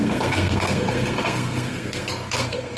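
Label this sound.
plastic bowl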